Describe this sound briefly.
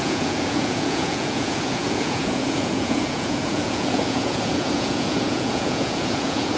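Steady rushing of a muddy mountain river in flood, swollen by heavy rain.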